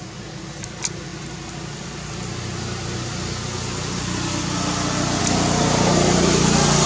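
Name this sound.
vehicle engine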